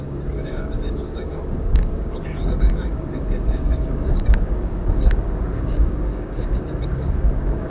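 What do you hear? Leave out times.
Road and engine noise heard from inside a moving car: a steady low rumble of tyres on asphalt, with scattered light clicks and knocks.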